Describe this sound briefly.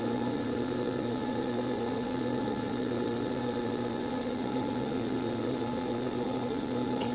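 Industrial overlock machine's motor running with a steady hum made of several fixed tones.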